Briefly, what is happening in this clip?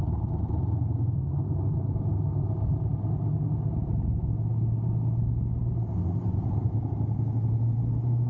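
Dual-sport motorcycle engine running under way, its pitch falling and rising repeatedly as the throttle and gears change through the bends.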